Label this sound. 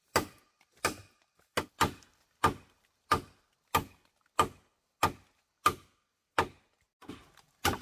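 wood chopping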